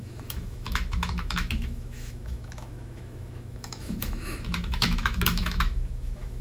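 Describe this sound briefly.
Typing on a computer keyboard: several short runs of keystrokes with pauses between them.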